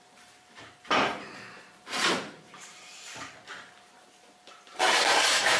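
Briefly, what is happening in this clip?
A heavy rock being shifted and turned by hand in the carriage of a 30-inch Covington rock saw.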